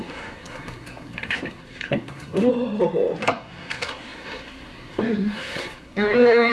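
Metal chopsticks clicking and scraping against small metal bowls while noodles are eaten and slurped. A few short hums of a voice, with the longest and loudest one near the end.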